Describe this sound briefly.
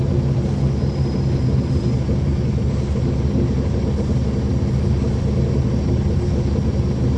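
Caterpillar C13 diesel engine of a NABI 40-SFW transit bus running steadily, heard from inside the bus.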